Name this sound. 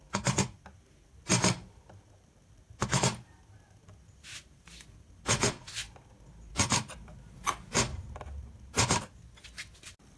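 carving gouge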